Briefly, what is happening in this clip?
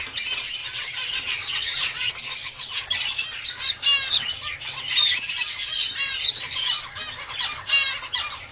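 A flock of zebra finches calling together.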